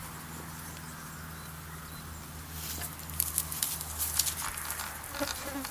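Ewe grazing close by, cropping grass in a run of small tearing clicks from about halfway in, with two short, soft, low sheep calls near the end.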